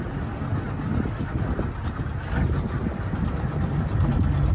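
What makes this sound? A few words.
boat engine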